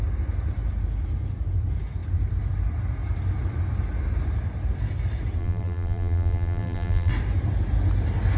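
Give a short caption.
Approaching freight train hauled by a lash-up of diesel locomotives.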